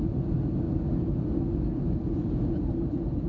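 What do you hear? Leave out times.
Jet airliner cabin noise in flight, heard inside the cabin.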